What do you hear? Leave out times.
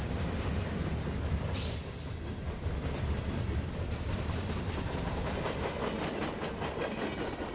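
Freight train of coil cars and gondolas rolling past at close range: a steady rumble with wheels clacking over the rail joints.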